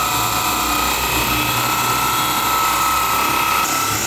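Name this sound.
polisher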